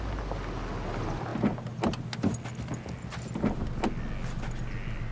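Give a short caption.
A car's low steady rumble.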